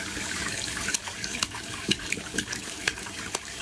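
Bathwater in a plastic baby bathtub trickling and splashing as a toddler is bathed and her wet hair is rubbed, with small irregular splashes and drips about every half second.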